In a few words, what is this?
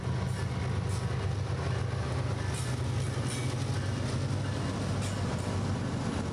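freight train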